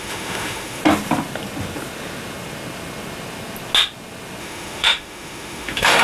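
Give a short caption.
Wooden Jenga blocks clicking a few times, with long gaps between, as a block is tapped and worked out of a tall tower.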